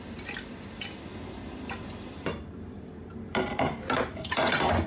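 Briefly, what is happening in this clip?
Thin stream of water from a kitchen tap running into a frying pan in a sink, faint, with small irregular drips and splashes.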